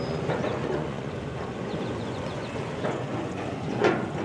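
Steady low rumble of wind on the microphone mixed with idling boat motors, broken by a few brief louder sounds, the loudest about four seconds in.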